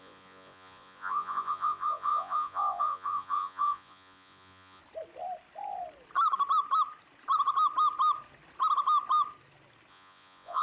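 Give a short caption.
Zebra dove (perkutut) singing: repeated short phrases of rapid staccato coos, each a quick run of high notes with lower sliding notes.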